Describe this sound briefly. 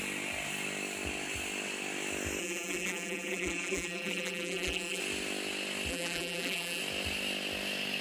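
An engine running at a steady, unchanging pitch, with irregular low buffeting of wind on the microphone.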